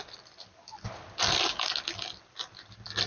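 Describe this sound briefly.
Packaging crinkling and rustling as it is handled, in two short spells.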